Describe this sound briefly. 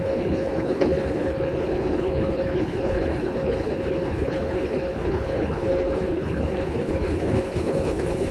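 Car-wash dryer blowers running.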